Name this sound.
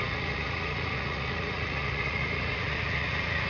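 aircraft engine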